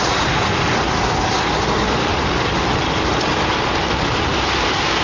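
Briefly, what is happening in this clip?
Racing kart engine running hard at speed, loud and steady over a dense rush of noise, its note shifting only a little.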